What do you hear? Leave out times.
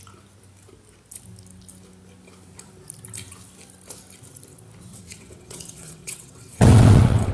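Close-up sounds of eating small-fish curry and rice by hand: scattered faint wet clicks and chewing as the fingers pick through the fish.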